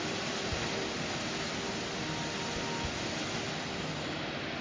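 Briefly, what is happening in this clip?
Floodwater pouring from the open spillway gates of the Kelavarapalli dam and crashing into the river below: a loud, steady rush of falling water, with the dam full and its whole inflow being released.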